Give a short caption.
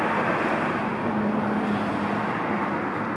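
Linde electric double stacker's forks lowering with a steady hydraulic hiss.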